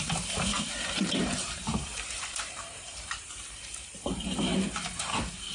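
Scattered light knocks and clatters of a Weber charcoal kettle grill being opened up and its parts handled to get at the spent charcoal.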